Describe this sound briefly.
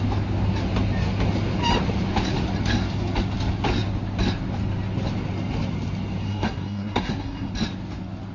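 Baturraden Ekspres passenger coaches rolling past close by, their wheels clacking again and again over the rail joints over a low steady hum.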